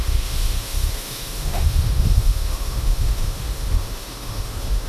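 Beef steaks and garlic cloves sizzling on a hot flat-top teppan griddle, a steady hiss that is loudest for the first few seconds and then eases a little, over a low rumble.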